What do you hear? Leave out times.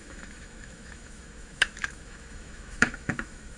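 Scattered light clicks and clinks of a plastic Blythe doll head and glass beads being handled, over a faint steady hiss.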